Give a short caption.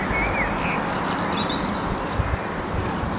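Several small birds chirping on and off, faintly, over a steady background hiss.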